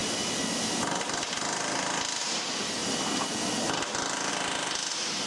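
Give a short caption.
Loud, continuous workshop machine noise with rapid pneumatic hammering.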